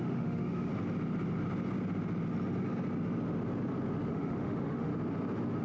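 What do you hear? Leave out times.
Ford Tri-Motor's three radial engines and propellers droning steadily in cruise, heard from inside the cabin.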